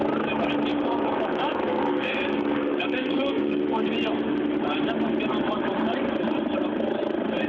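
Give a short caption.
Dragon 38, a Sécurité Civile EC145 rescue helicopter, flying low overhead: a loud, steady hum made of several tones that drift slightly in pitch as it moves about. Voices can be heard under it.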